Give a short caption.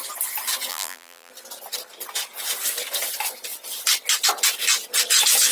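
Shovels scraping through sand-and-cement mortar on a concrete floor.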